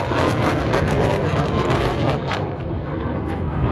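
Military jet aircraft roaring, its high-pitched edge fading about two and a half seconds in as a deep rumble carries on, as when a jet passes and draws away.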